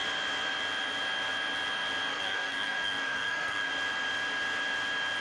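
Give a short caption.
Aircraft turbine engine running steadily, heard from inside the cabin: a constant high whine over a steady rushing drone.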